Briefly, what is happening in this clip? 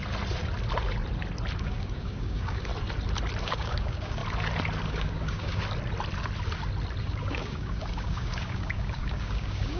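People wading through shallow pond water, with repeated sloshing and splashing around their legs over a steady low rumble.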